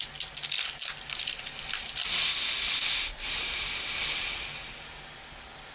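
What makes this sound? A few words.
card pack wrapper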